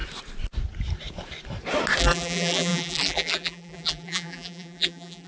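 Action camera being handled and repositioned on an inflatable tube: rubbing and scraping, then a run of sharp clicks.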